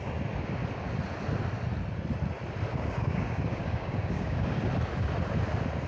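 Small waves breaking and washing up a sandy beach, with wind buffeting the microphone; a wave washes in louder near the end.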